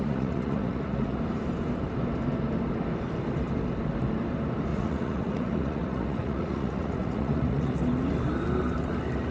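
Steady road and engine noise of a car driving at speed, heard from inside the car, with a constant low engine hum and a short rising whine near the end.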